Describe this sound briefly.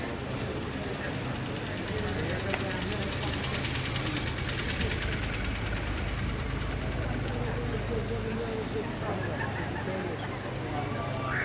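Motorcade vehicles driving slowly past, engines running with a low steady hum.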